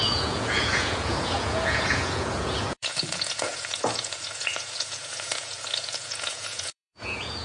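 Breadcrumb-coated potato donut frying in hot oil, sizzling with sharp crackles and pops through the middle of the clip. Before and after it, a steady hiss with a repeated high chirping figure.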